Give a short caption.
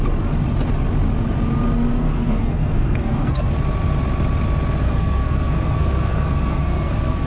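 Kubota M7060 tractor's four-cylinder diesel engine running steadily, heard from inside the cab.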